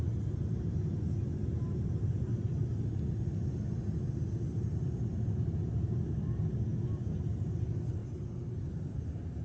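Jet airliner cabin noise in flight: a loud, steady low rumble, easing slightly near the end. It comes in just after a short rising tone at the very start.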